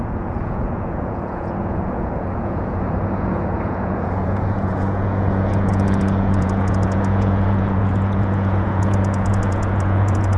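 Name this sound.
motor hum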